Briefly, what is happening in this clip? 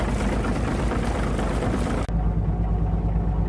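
Yamaha UF-28 fishing boat's engine idling steadily.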